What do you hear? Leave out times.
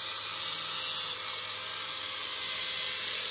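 Electric grinder running with a steady hum while a knife blade is ground on the wheel: a harsh grinding hiss that breaks off briefly several times and resumes.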